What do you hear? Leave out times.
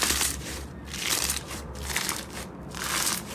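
Foam-bead slime being handled, with a rapid run of loud crackling pops from the beads.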